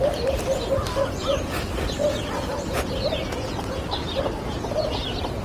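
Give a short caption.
Hens clucking in short runs of quick repeated notes, with small birds chirping now and then.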